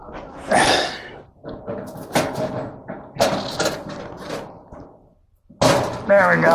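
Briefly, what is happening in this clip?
Clicks, knocks and rattles of hands working on wires and a connector inside the opened sheet-metal cabinet of a clothes dryer.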